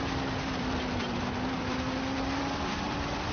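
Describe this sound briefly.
Yamaha YZF-R6 inline-four engine running at high, fairly steady revs at speed, its pitch drifting slowly up and down through the curves.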